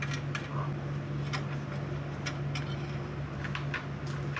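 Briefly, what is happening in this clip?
Scattered sharp metal clinks and taps of a wrench and hand tools on an oil burner's parts.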